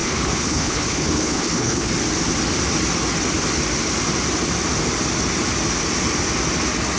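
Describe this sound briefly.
Steady aircraft turbine noise on an airport apron: a continuous high whine over a rush of air that does not change, with no separate clunks from the closing cargo door standing out.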